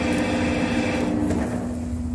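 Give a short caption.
Hafco TM-26120G centre lathe running while single-point cutting an 8 TPI external thread on an induction-hardened chrome bar: a steady drive whine under a higher cutting sound from the threading tool.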